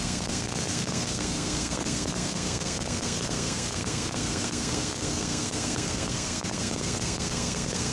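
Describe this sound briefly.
Steady videotape hiss with scattered crackling clicks and a faint low hum: playback noise from the tape itself, with no sound from the scene.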